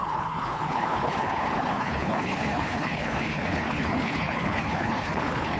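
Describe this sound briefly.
Electric passenger train running past close alongside the platform: a steady loud rush of wheels on rails.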